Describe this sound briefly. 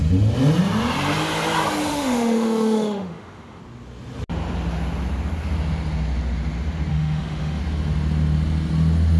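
Cars driving past on a street, with engines revving up and easing off several times and a steady low engine drone in between.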